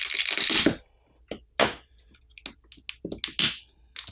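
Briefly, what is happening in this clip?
Adhesive under a smartphone battery crackling and tearing as the battery is pried up from the frame with a metal pry tool. It comes in several bursts.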